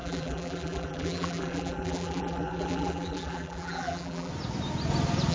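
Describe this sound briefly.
Small birds chirping again and again over a steady low rumble.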